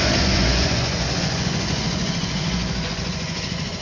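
Steady low mechanical hum over background noise, with a deeper rumble that drops away about a second in.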